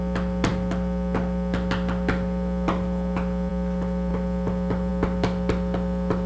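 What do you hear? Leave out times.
Chalk tapping against a blackboard in short, irregular strokes while writing, over a steady electrical hum.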